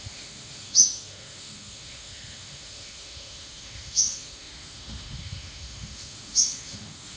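A bird calling three times, a short, high chirp every two to three seconds, over a steady high-pitched insect drone.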